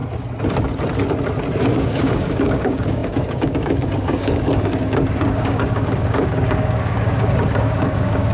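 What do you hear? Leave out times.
Golf cart's engine running steadily as the cart drives along a dirt track.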